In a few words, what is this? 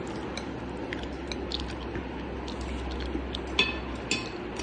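spoon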